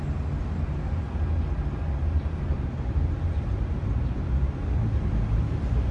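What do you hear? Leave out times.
Steady roadway traffic noise at a busy city junction: a low rumble of cars, taxis, minibuses and buses idling and moving, with tyre hiss.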